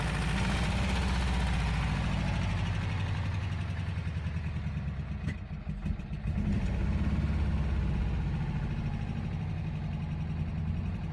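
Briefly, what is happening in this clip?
1967 Porsche 912's air-cooled flat-four engine idling steadily shortly after a cold start.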